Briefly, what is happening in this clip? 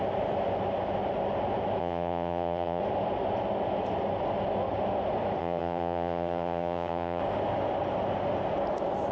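Steady loud roar of the airflow in an indoor skydiving wind tunnel's flight chamber, with a constant low hum beneath the rushing air.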